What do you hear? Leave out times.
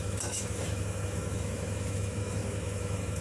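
A metal spoon scraping through fried elephant foot yam in a hot iron kadai.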